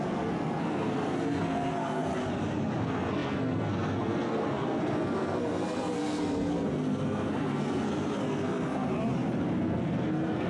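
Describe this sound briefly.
Engines of a pack of Super Stock dirt-track race cars running laps, loud and continuous, their pitch rising and falling as the cars accelerate and back off through the turns.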